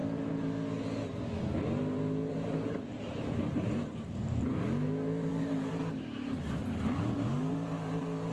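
Mega truck's engine revving hard in repeated surges: its pitch climbs, holds briefly and falls back about four times.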